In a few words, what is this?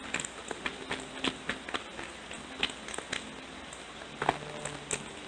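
cat chewing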